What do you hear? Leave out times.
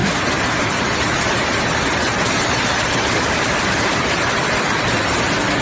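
Automatic acrylic/PC sheet blow molding machine at work: a steady rushing hiss, with a few brief sharper high hisses and a couple of faint clicks.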